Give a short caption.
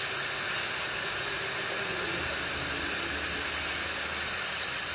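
An iPod Touch 4th generation playing back its own video recording through its small speaker: a steady hiss with no ticking, since the clip was recorded with Wi-Fi switched off.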